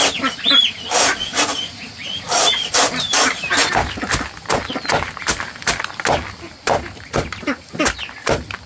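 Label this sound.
chicken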